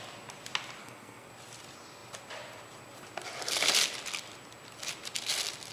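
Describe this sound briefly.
Paper napkins being pulled one after another from a plastic napkin dispenser and handled, in irregular bursts of papery rustling and crinkling.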